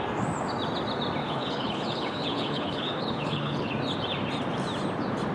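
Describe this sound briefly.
Birds chirping, many short quick calls over a steady outdoor background noise.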